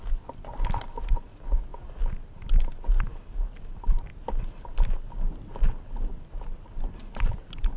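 Footsteps of a paintball player moving across turf, about two steps a second, with sharp knocks and rattles from the gear carried.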